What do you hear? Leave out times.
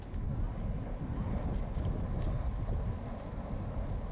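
Steady low rumble of wind and tyre noise while riding a bicycle, with a few light clicks.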